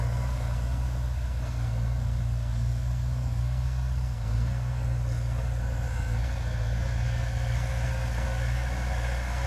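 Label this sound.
diesel engine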